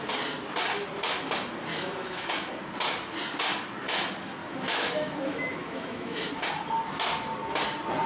CERN, Geneva, Switzerland - Spark chamber in the CERN exposition
Spark chamber is a device for detection and real-time visualization of charged particles produced when cosmic rays hit the Earth atmosphere. What you hear is a stream of sparks appearing on arrays of electrodes inside the chamber each time a charged particle flies through the chamber.
France métropolitaine, European Union